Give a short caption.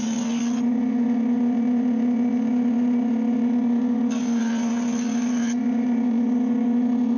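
Woodworking jointer-planer running with a steady motor hum, as the edge of a wooden door panel is pushed across its cutter block. Each pass adds a loud hiss of planing.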